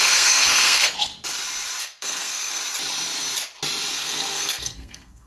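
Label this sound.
impact wrench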